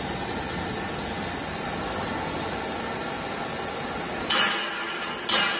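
Vertical hydraulic baler running, its pump and motor giving a steady mechanical hum as the press ram travels down. About four and a half seconds in, the low rumble stops, and two sharp metallic clanks follow about a second apart, each ringing briefly.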